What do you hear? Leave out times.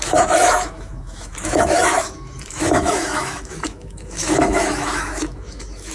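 A wide Damascus-pattern knife slicing grilled flank steak on a wooden cutting board.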